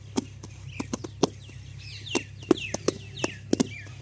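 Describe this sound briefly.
Hands slapping and patting wet cow dung as it is shaped into dung cakes.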